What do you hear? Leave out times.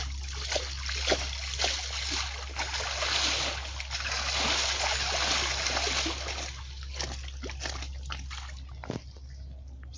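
Pond water splashing and sloshing as a person wades and works a fine-mesh drag net in shallow water, with scattered small splashes and clicks.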